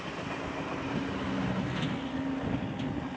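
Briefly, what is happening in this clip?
Long rake of express passenger coaches rolling past on the rails.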